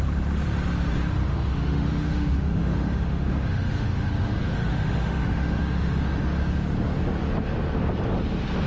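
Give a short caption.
TVS Ntorq 125 scooter's single-cylinder engine running at low speed in traffic.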